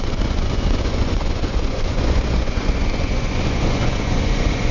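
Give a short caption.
Motorcycle ridden at speed on a race track, heard from an onboard camera: heavy wind rush on the microphone throughout.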